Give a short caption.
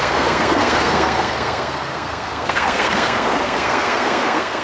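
A rushing noise with no pitch, swelling and fading several times in slow surges.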